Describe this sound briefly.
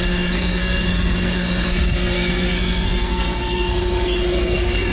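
Steady low mechanical drone made up of several steady tones.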